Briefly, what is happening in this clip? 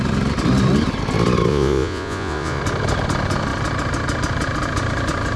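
Dirt bike engine revving up through the gears.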